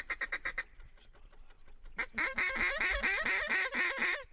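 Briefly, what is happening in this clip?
Duck call blown to bring in passing mallards.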